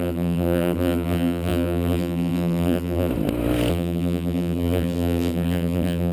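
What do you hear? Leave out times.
Dirt bike engine running hard around a motocross track, revving up and down again and again as the rider works the throttle through the laps.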